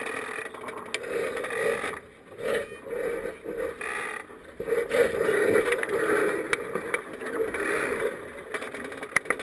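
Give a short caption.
Water rushing along and slapping against the hull of a small racing sailboat under way, with scattered knocks and clicks from deck gear.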